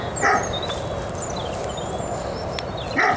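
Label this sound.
dog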